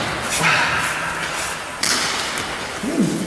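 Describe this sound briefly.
Bare forearms and hands clashing and slapping in quick, irregular knocks as two men spar Wing Chun style, with a few short grunts and hard exhales between the exchanges.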